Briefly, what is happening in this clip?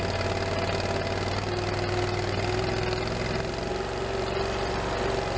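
Skid steer engine running steadily as the machine drives, heard from inside the open cab.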